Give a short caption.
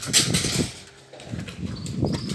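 A series of loud, sharp bangs on corrugated metal roof sheeting.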